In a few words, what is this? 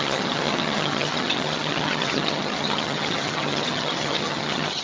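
stream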